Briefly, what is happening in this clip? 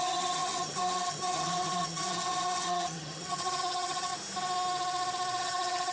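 DragonHawk Mast Archer wireless rotary tattoo machine running with a steady buzzing hum as its needle works colour into fake skin.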